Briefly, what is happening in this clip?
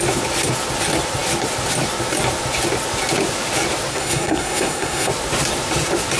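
Allen key and hex driver tightening small bolts on a metal monitor bracket.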